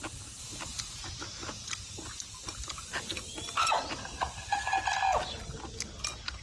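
Wet chewing and lip-smacking of a person eating spicy rice noodles: many short clicks over a steady hiss. About four seconds in there is a louder sharp sound, followed a second later by a short pitched sound.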